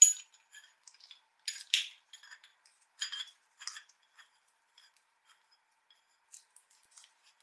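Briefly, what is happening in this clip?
Steel parts of an old adjustable wrench clicking and clinking together as its jaws are fitted onto the threaded shaft by hand.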